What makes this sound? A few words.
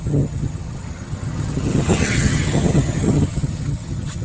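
vehicle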